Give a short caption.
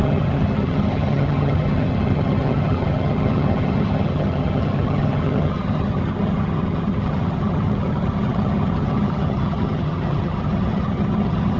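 Light aircraft's engine and propeller running steadily in cruise, heard from inside the cockpit: a constant, unchanging drone.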